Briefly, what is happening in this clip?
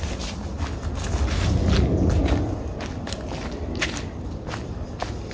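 Footsteps of a person walking along an overgrown dirt path, with irregular small clicks and crackles underfoot over a low rumble.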